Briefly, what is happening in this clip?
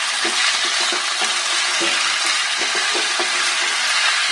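Raw chicken pieces frying in hot oil with sautéed onions in a non-stick pan.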